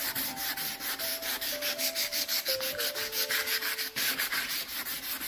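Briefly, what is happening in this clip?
Hand sanding of sandblasted oak boards with a sanding pad.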